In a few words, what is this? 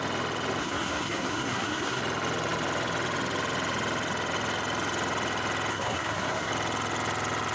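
engine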